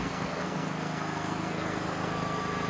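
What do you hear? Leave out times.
Craftsman LT1000 lawn tractor engine running on a newly fitted replacement carburetor, just after starting.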